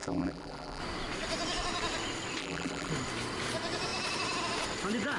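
Outdoor ambience with many faint, short, scattered calls in the distance, with a thin steady high tone over them. Near the end a man shouts a name loudly.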